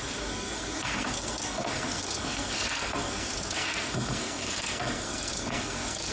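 A carrot being sliced by hand with a small knife, the rounds dropping onto a ceramic plate: about a dozen short, crisp clicks and taps at an irregular pace.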